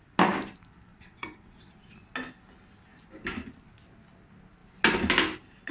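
Wooden spatula knocking and scraping against a stainless steel pan as a simmering braise is gently stirred. The knocks come one at a time, about one a second, with the loudest cluster about four and a half seconds in.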